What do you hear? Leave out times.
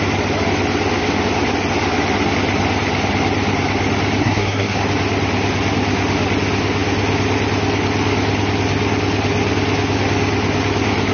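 Antonov An-2's nine-cylinder radial engine idling steadily, turning its four-bladed propeller.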